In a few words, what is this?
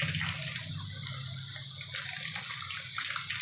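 frying food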